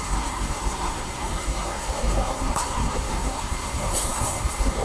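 A single short lip smack, about two and a half seconds in, as lips are pressed together and parted, over faint steady room noise.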